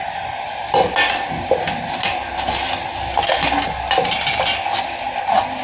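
Steel plate knocking and scraping against the rim and inside of a stainless-steel mixer-grinder jar as ingredients are tipped in: a few sharp clinks about a second in, then a run of rattling scrapes past the middle.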